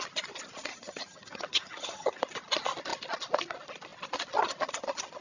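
Close-miked chewing and wet mouth sounds of someone eating roast chicken: a dense, irregular run of sharp clicks and smacks.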